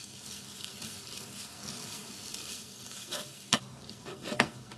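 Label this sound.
frying pan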